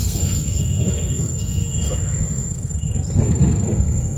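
Insects giving one steady, high-pitched drone over a low, uneven rumble.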